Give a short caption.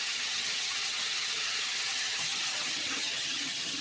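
Cube steak and potatoes frying on the stove: a steady, even sizzle.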